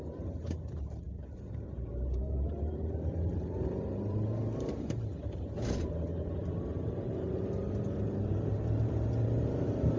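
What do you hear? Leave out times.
Maruti Suzuki Wagon R's small petrol engine, heard from inside the cabin, accelerating hard from a standstill: its pitch climbs through each gear and drops back at each upshift, over growing road and tyre noise.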